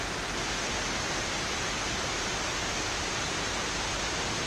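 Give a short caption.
Small river waterfall spilling over a ledge.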